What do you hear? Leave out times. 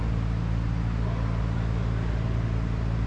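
Steady low machine hum made of several constant tones, with faint voices far off.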